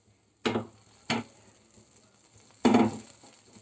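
Spatula scraping and knocking in a frying pan, four sharp strokes at uneven intervals. Under them is a faint sizzle of butter melting in the hot pan and starting to bubble.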